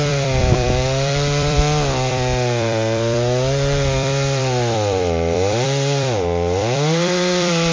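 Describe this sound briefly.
Two-stroke chainsaw cutting wood, its engine running steadily under load.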